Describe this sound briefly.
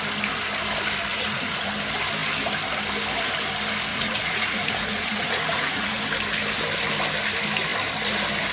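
Water running and bubbling into a fish tank, a steady rushing trickle over a constant low hum.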